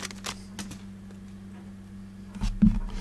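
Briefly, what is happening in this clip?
Trading cards being handled on a table.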